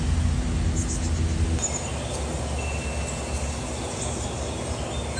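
Outdoor background noise: a steady low rumble that changes abruptly about one and a half seconds in, with faint thin high tones near the end.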